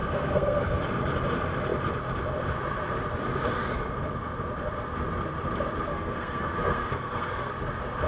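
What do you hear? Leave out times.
TVS Apache RTR 160 single-cylinder motorcycle cruising at a steady speed: engine running under wind noise on the camera microphone.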